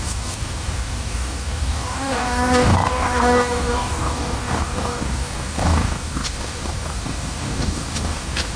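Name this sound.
flying insect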